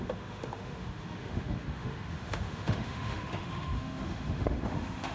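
Engine of a large forklift running under load, with several sharp knocks and clanks as it works at a shipping container.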